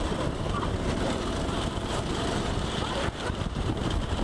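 Off-road go-kart driving over a bumpy grass trail: its small engine running under way beneath a loud, steady rush of wind and rattling from the kart.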